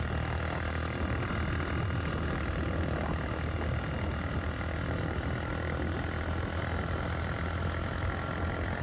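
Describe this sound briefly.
Motorcycle engine running under way with steady rushing road noise.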